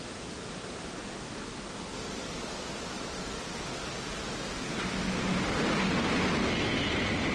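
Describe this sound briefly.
Snow-melting sprinklers spraying water over Shinkansen tracks, a steady hiss of spray.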